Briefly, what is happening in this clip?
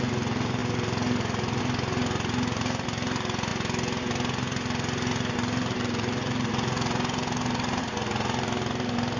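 MTD riding lawn tractor's engine running steadily, heard close up from the driver's seat.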